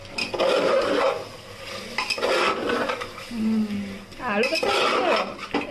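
Metal ladle stirring and scraping mutton pieces through frying masala in a pressure-cooker pot, with a light sizzle underneath. The meat is being browned in the spices (kasha). The scraping comes in three bouts, the longest near the end.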